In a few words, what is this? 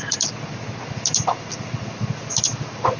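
computer mouse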